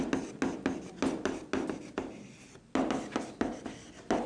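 Writing on a board: a quick run of short taps and strokes, pausing briefly partway through before continuing.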